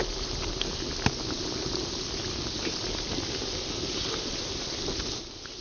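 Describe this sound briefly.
Donuts deep-frying in hot oil in a large aluminium pot: a steady sizzle with crackling pops.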